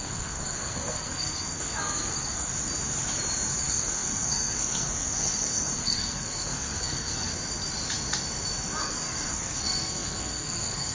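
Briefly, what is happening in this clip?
A steady, shrill chorus of summer cicadas in the trees, with fūrin wind chimes ringing faintly now and then as the breeze swings their paper strips.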